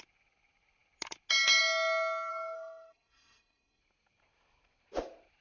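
A metal object is struck once with a clang and rings with a bell-like tone that fades over about a second and a half. A couple of sharp clicks come before it, and a dull thump comes near the end.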